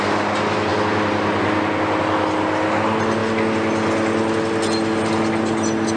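Diesel engines of hydraulic demolition excavators running steadily under load, with a whine whose pitch steps up about halfway through as the hydraulics work. A few faint light clinks come near the end.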